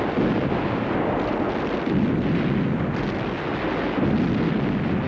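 Steady rumble of battle, artillery fire and explosions blending into one continuous roll with no single distinct blast.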